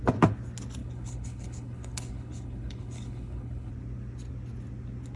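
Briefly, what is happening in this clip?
Paper and craft materials handled on a tabletop.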